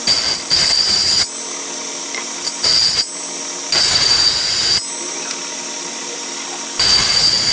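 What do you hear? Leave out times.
A woodworking machine's spinning circular blade running.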